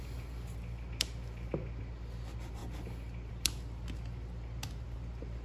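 Small plastic plunger star cutter clicking as its plunger is pressed to push star shapes out of fondant: two sharp clicks about two and a half seconds apart and a few fainter taps, over a steady low hum.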